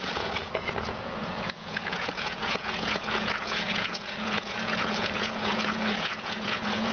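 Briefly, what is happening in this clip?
Wooden spoon beating thick cake batter in a metal bowl: a fast run of scraping, slapping and knocking against the bowl.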